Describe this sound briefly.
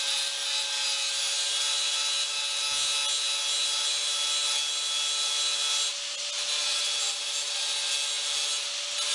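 Electric angle grinder with a cut-off disc cutting into a metal stock pot: a steady high motor whine over the hiss of the disc on metal.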